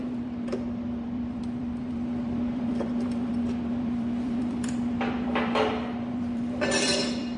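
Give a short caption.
Scattered metal clinks and knocks, with a couple of short scrapes, from a ratchet wrench and the abrasive chop saw's steel vise fence being loosened and shifted by hand, over a steady low hum.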